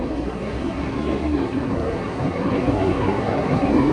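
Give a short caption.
A train at a station growing steadily louder as it comes closer.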